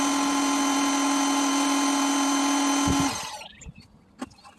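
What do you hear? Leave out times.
Pressure washer running and spraying through a Chemical Guys Big Mouth Max Release foam cannon, in three trigger bursts.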